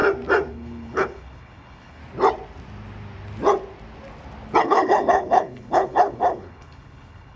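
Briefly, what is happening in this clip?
Young German Shepherd barking repeatedly in quick bursts of several sharp barks, with single barks in between. It is the reactive barking at people that she is in training for.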